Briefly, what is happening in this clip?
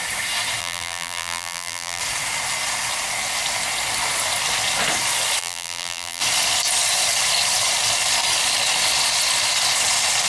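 Flour-and-egg dough pieces deep-frying in hot oil in a stainless steel saucepan: a steady sizzle that grows louder as it goes on.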